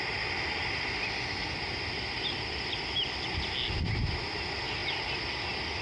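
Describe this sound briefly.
Steady high-pitched insect chorus, typical of crickets.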